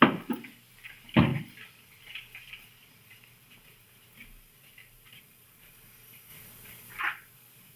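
Two loud, dull thumps about a second apart near the start, then a quiet room with faint shuffling and a short, sharper clack near the end.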